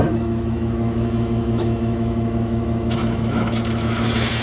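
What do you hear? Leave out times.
Espresso machine steam wand: two short bursts of hissing.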